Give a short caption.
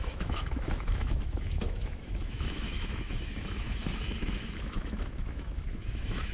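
Mountain bike riding down a rough trail: wind buffeting the microphone over the rumble and rattle of the tyres and bike on the ground.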